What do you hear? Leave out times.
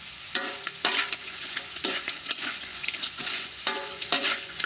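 Small whole crabs frying in a wok with a steady sizzle.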